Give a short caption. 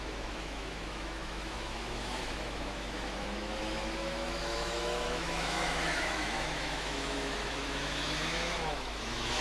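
Close street traffic: the engines of cars and pickup trucks passing and pulling away, their pitch rising and falling as they speed up and slow down, over a steady low rumble of the road.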